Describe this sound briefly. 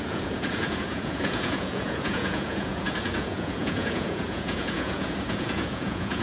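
Coal train hopper cars rolling past, a steady rumble with regular clickety-clack of wheels over rail joints and a faint wheel squeal.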